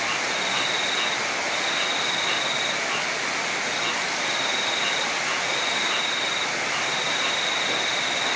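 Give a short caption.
Heavy rain falling steadily over a rushing river, an even, unbroken wash of water noise.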